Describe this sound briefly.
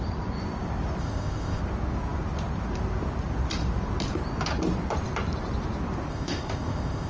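A sniffer dog's claws and paws click and knock against a car's driver door as it jumps up to sniff.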